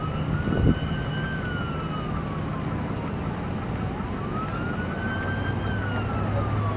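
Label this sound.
siren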